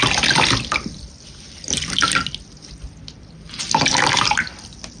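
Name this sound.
soap lathering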